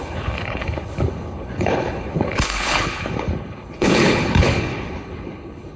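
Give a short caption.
Fireworks bursting in the sky: about nine sharp bangs in irregular succession.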